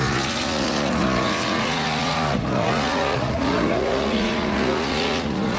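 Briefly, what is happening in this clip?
Formula Offroad buggy's engine running hard at high revs.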